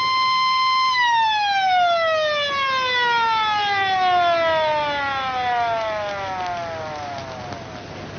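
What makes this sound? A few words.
siren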